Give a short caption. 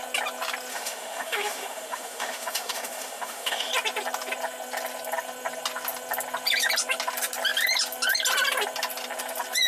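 Large plastic building bricks clicking and knocking as they are handled and pressed onto a tall tower.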